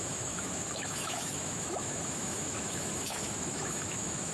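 Steady trickle of river water over a constant high insect drone, with a few brief faint clicks.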